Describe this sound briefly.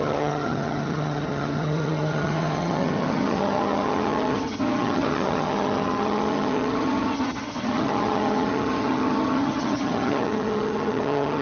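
Race car engine heard from inside the cockpit at full throttle.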